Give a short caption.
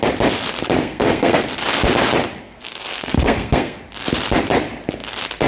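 Aerial fireworks going off in quick succession: loud bangs of shells bursting, mixed with crackling.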